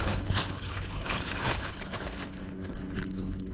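Irregular rustling and crackling close to the microphone, with a few louder scrapes and a faint steady low hum underneath.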